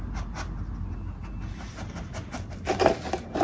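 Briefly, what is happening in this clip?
A dog chewing on a seeded ring-shaped treat. Faint clicks come first.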